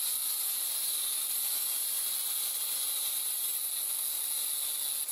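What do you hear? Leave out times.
Angle grinder with a thin cut-off disc cutting sheet steel.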